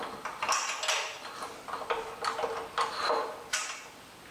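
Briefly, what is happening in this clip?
Repeated metallic clinks and rattles of steel track parts and bolt hardware being handled and fitted onto the axle post.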